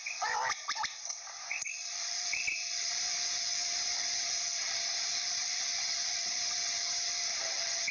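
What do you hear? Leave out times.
Quail calling: short chirping notes repeated in runs.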